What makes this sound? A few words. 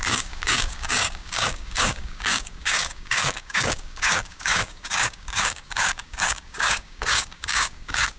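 fish scaling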